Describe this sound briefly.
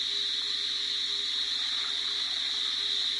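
A dense chorus of frogs at a tropical explosive-breeding gathering.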